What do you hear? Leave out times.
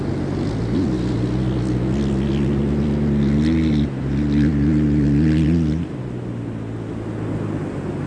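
Steady low rumble of wind on the microphone and surf.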